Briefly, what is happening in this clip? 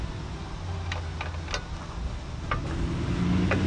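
A car passing on the street.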